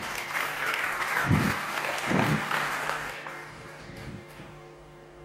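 Audience applauding, dying away after about four seconds, with a couple of low thumps in the middle.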